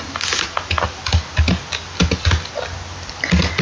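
Typing on a computer keyboard: irregular single keystroke clicks, a short pause, then a quick run of several keystrokes near the end.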